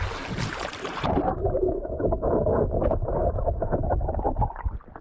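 Water splashing and sloshing close to the microphone. About one and a half seconds in it turns suddenly muffled and keeps going, then eases off near the end.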